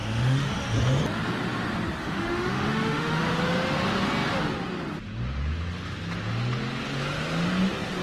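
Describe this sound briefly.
Four-wheel-drive engines revving up and down repeatedly while driving rough, muddy off-road tracks, across a few abruptly cut clips.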